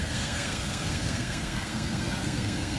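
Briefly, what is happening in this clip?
Double-stack intermodal well cars rolling past: a steady low rumble of steel wheels on rail.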